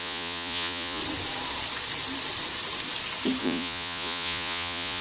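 Batter-coated paneer pieces deep-frying in hot oil in a pan: a steady sizzle with a few small crackles.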